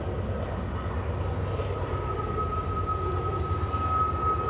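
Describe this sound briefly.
BNSF freight train's diesel locomotives climbing the grade, a steady low rumble that grows louder as they draw near.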